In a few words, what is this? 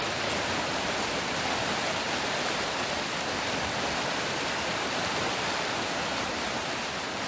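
water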